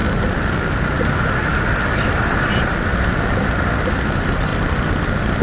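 Small songbirds giving short, high chips and call notes in two brief flurries, over a steady outdoor noise.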